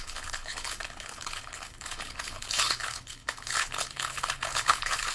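Foil wrapper of a 2015 Bowman Draft baseball card pack crinkling and crackling as hands pull it apart and tear it open.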